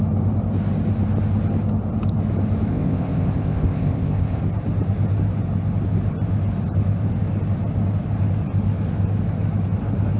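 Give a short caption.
Passenger ferry's engines droning steadily, heard on board over the rush of water and hull noise.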